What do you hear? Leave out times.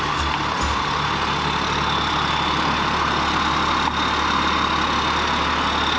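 Heavy truck engine running steadily.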